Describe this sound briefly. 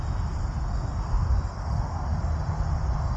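Crickets chirping steadily, with a low rumble of wind on the microphone.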